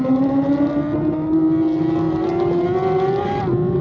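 An engine pulling under steady load, its pitch rising slowly throughout, with a brief break in the tone near the end.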